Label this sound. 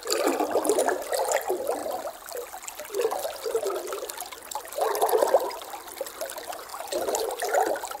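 river water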